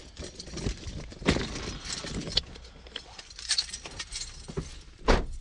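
Handling noise inside a car: rustling with scattered clicks and knocks, and one heavy thump about five seconds in.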